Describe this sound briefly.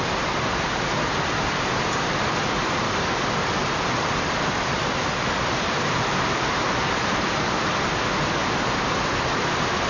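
Heavy rain falling in a steady, even rush, with runoff pouring off the roof edge in a stream. No thunder claps.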